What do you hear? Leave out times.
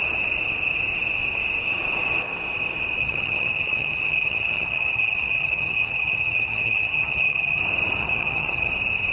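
Night-time insect chorus.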